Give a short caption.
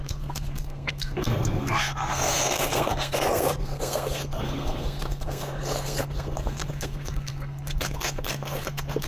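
Close-miked eating sounds from chewing goat shank meat: wet mouth clicks and smacks.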